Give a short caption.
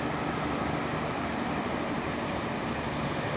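Diesel engines of heavily loaded log trucks running under load as they pass.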